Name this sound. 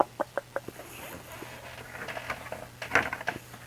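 rummaging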